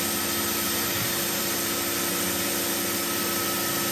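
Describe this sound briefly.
CNC milling machine cutting aluminium with a small ball end mill under coolant mist: a steady spindle whine over the hiss of the mister.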